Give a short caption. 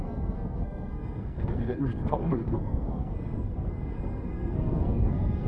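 Electric pusher motor and propeller of a Wing Wing Z-84 foam flying wing whining in flight: a set of thin, steady high tones that shift slightly in pitch as the throttle changes.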